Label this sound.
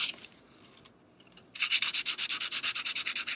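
sandpaper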